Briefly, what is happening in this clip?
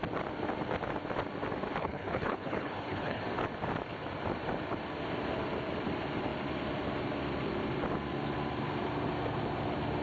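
Hyosung GT250R motorcycle's 250 cc V-twin engine running.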